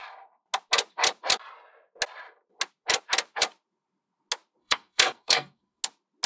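Small neodymium magnetic balls snapping together one after another in sharp, uneven clicks, about twenty of them. A soft scraping of balls sliding together runs between the clicks in the first half, and there is a short pause a little past the middle.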